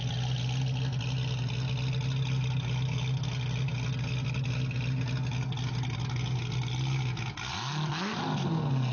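Chevrolet Corvette ZR1's V8 idling with a choppy, lopey cammed idle, then revved up and back down once about seven seconds in.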